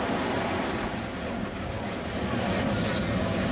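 Shallow ocean surf breaking, a steady rushing noise that dips slightly midway and swells again about three seconds in.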